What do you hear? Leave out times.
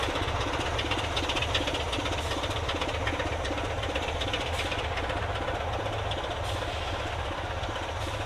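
Class 25 diesel locomotive's Sulzer six-cylinder engine running.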